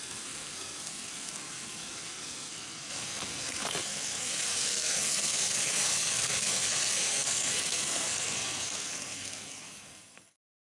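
N-gauge model train running on its track, a steady hiss of motor and wheels. A few sharp clicks come about three seconds in, then the sound grows louder and brighter as the train passes close, and fades out near the end.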